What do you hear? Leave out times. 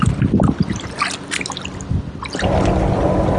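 Kayak paddle blades dipping and splashing in the water, with drips and trickles, in irregular strokes.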